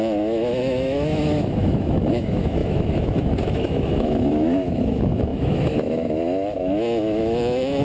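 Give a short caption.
Motocross bike engine ridden hard on a dirt track, heard from a camera mounted on the bike. The revs climb and drop again and again.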